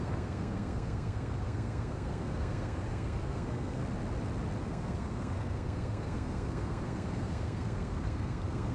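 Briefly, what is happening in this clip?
Piper PA-28-161's four-cylinder Lycoming O-320 engine and propeller droning steadily in flight, under an even rushing noise of airflow.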